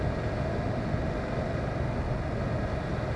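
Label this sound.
motorcycle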